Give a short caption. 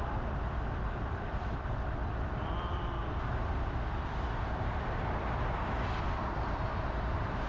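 Steady wind and road noise from a camera mounted on a moving motorcycle, with the motorcycle running and city traffic around it.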